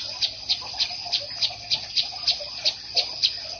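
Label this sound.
animal calls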